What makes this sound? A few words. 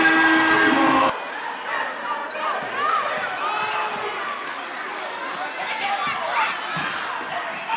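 basketball game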